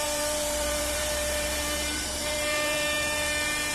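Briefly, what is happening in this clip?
CNC router spindle running steadily as its bit routes a groove in a solid wood panel: a steady whine of several pitched tones over the hiss of the cut.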